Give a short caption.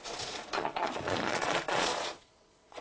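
Grain being crushed into coarse groats.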